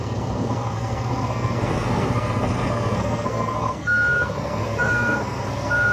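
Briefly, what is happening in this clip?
Heavy-vehicle engine running steadily.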